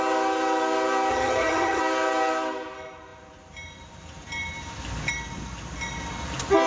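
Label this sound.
freight train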